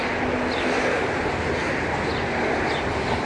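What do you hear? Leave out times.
Outdoor ambience: a steady background rush with small birds chirping in short calls again and again.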